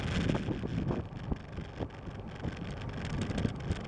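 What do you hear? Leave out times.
A vehicle's engine running under way, with wind buffeting the microphone throughout; the loudness rises and falls with the gusts.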